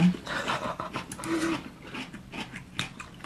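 A few spoken words, then quiet eating: chewing and light clicks of a metal fork against a plate, the sharpest click about two and a half seconds in. A brief short hum or whine is heard near the middle.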